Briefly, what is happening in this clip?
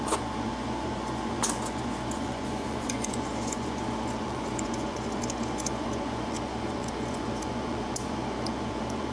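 Lock pick working the pin stack of a brass six-pin American Padlock Series 20 under tension.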